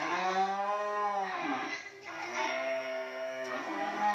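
Cattle mooing: three long, drawn-out moos one after another, each dropping in pitch at the end.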